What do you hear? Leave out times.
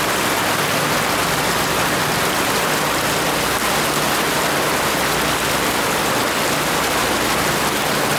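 Rushing floodwater of the swollen DuPage River, a steady hiss of moving water.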